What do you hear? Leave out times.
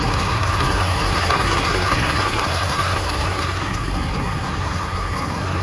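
Ford 7.3L Power Stroke turbo diesel V8, at just over 400,000 miles, idling steadily under the open hood with a rapid, even clatter.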